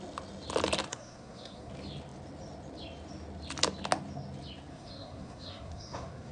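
Handfuls of diced potato dropped into a pot of boiling water: a splash about half a second in and two sharper splashes around three and a half seconds in. Faint bird chirps repeat in the background throughout.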